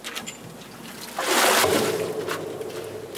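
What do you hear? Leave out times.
Red wine splashing and sloshing in a fermentation vat.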